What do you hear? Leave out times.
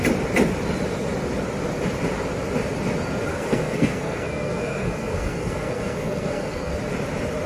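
Freight train of covered wagons rolling past close by on the rails.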